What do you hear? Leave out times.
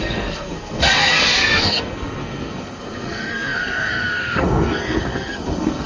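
A horse whinnying again and again: a string of shrill, wavering neighs.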